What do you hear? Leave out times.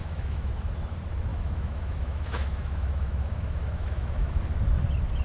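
Steady high-pitched buzz of insects.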